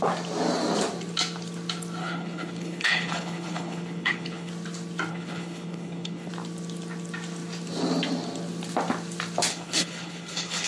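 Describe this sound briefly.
A cat licking yogurt off a metal teaspoon.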